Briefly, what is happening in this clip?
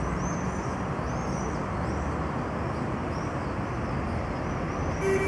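Steady city road traffic: a continuous wash of vehicle engines and tyres.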